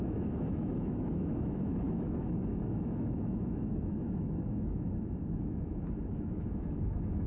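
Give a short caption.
Cabin noise of an Airbus A320 taxiing after landing: a steady low rumble from the engines and the rolling aircraft.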